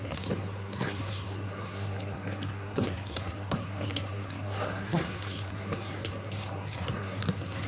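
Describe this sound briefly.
Close-up chewing and mouth sounds of a person eating rice and fish curry by the mouthful, with many short sharp smacks and clicks scattered throughout. A steady low hum runs underneath.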